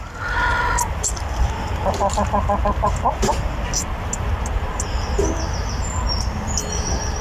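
A gamefowl rooster clucking: a short call about half a second in, then a quick run of clucks, about seven a second, for about a second. A steady low rumble runs underneath, with a few sharp clicks and faint high chirps later.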